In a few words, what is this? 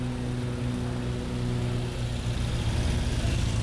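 police cars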